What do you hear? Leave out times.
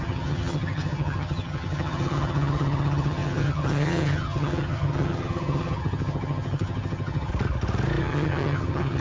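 Enduro motorcycle engine running under load on a rough forest trail, with knocks and clatter from the bumps.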